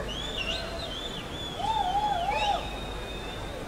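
Several overlapping whistles, gliding up and down and wavering. The loudest, a lower warbling whistle, comes about halfway through.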